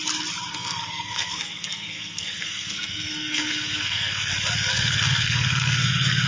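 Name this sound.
engine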